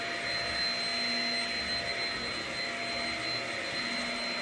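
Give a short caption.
Shark Rocket self-cleaning stick vacuum running steadily while vacuuming a hardwood floor: a constant motor whine with a thin high tone over an even rushing hiss.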